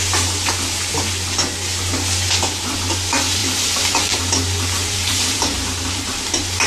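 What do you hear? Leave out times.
Onion, green chilli and ginger-garlic sizzling in hot oil in a steel pan while being stirred, the utensil clicking and scraping against the metal many times. A steady low hum runs underneath.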